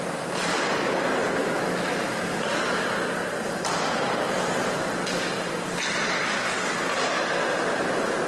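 Ice hockey play on rink ice: skate blades scraping and carving, with several sudden sharp scrapes or stick-and-puck clacks about half a second in and again from three and a half to seven seconds in, over a steady low hum.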